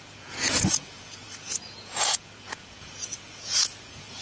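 Plastic Lego Technic parts being handled and fitted together: a scatter of faint clicks and brief rustles as pieces are picked from the pile and a gear and axle are pushed into a beam, the loudest click near the end.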